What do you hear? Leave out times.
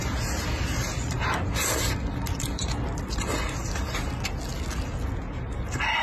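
A person slurping and chewing wide noodles, with three louder slurps.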